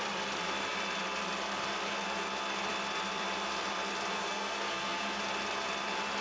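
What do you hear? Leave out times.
Boat engine running steadily under way: a constant drone of several steady tones over an even rush of noise, with no change in speed.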